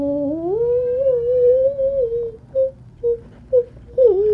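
A child humming a tune. One long held note steps up to a higher pitch about half a second in and holds, then a run of short hummed notes follows, with a longer one near the end.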